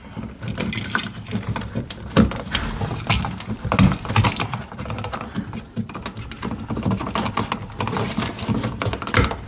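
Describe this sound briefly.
A GFCI receptacle and its wires being pushed into a small metal electrical box: scattered clicks, knocks and rustles of plastic and wire.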